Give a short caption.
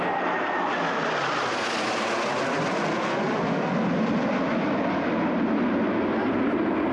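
Blue Angels F/A-18 Hornet jets flying over in formation.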